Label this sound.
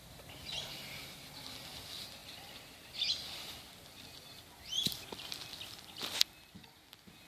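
bird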